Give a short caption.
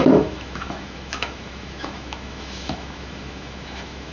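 Hands handling a cardboard product box and its packaging: scattered light taps, rubs and scrapes of cardboard.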